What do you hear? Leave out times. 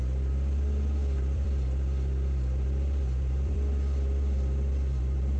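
John Deere 310C backhoe loader's diesel engine running steadily under load as the loader bucket works into a rock pile.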